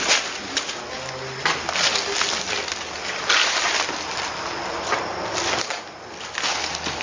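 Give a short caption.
Irregular crunching and rustling, with a few sharp clicks, like footsteps and movement on debris.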